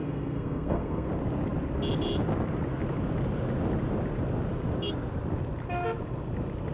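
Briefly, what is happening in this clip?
Motorcycle riding through traffic on a wet road: loud, steady wind and road noise with the bike's engine humming underneath.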